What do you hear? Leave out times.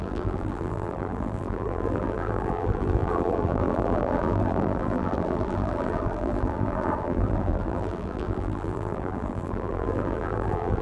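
UH-60 Black Hawk helicopter running close by, with a steady low rotor rumble.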